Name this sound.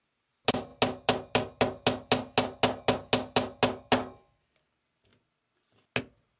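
mallet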